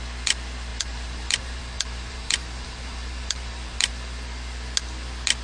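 Evenly spaced sharp ticks, about two a second with an occasional one missing, over a steady low hum.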